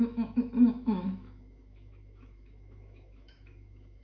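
A woman's closed-mouth 'mm-mm-mm', a quick rhythmic run of about five voiced pulses a second, lasting about two seconds and dropping in pitch at the end. A sharp click near the end is a fork against the plate.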